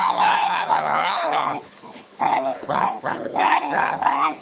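Great Dane puppies growling in rough play, close up and loud, in bursts with a short break about two seconds in.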